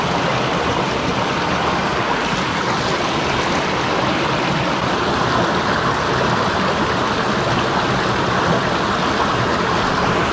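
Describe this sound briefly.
High-pitched insect chirping in a fast, even pulse, with a couple of faint clicks.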